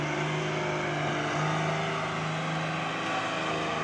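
Truck engine running with a steady low drone as the truck manoeuvres slowly.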